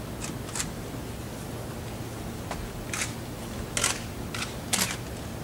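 About six short, sharp clicks at irregular intervals over a faint steady hiss, the loudest pair a little past the middle.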